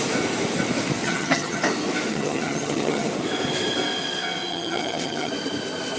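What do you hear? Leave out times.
Keikyu electric train rolling past close by, its wheels rumbling and clacking over the rail joints. The sound fades as the train moves away.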